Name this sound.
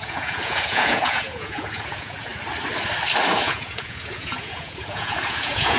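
water splashing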